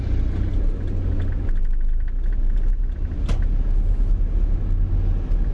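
Car driving along a road: a steady low rumble of engine and road noise. A single sharp click comes a little past the middle.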